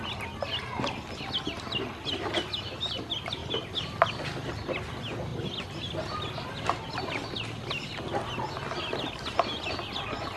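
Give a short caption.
A group of ducklings peeping.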